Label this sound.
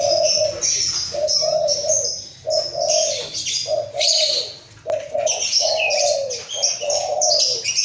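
lovebird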